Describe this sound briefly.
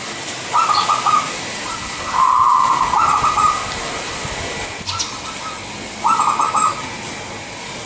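Caged zebra dove (perkutut) cooing.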